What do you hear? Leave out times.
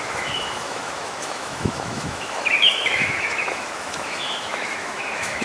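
A songbird singing in several short phrases of stepped chirping notes, with pauses between them, over a steady hiss of street ambience.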